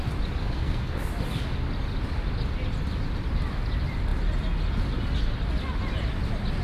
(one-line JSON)
{"title": "Jiancheng Park, Taipei City - in the Park", "date": "2014-02-28 13:47:00", "description": "Afternoon sitting in the park, Traffic Sound, Sunny weather, Playing badminton\nPlease turn up the volume a little\nBinaural recordings\nSony PCM D100 + Soundman OKM II", "latitude": "25.05", "longitude": "121.52", "timezone": "Asia/Taipei"}